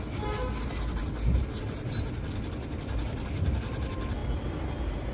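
Hot air rework gun blowing a steady hiss of air over a laptop logic board, cutting off abruptly about four seconds in.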